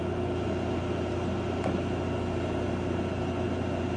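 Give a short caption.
Steady machine hum.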